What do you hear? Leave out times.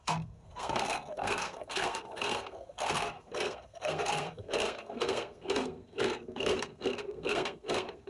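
Close-up chewing of a dry chalk block.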